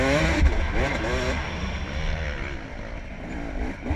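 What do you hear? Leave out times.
Dirt bike engine revving hard under acceleration.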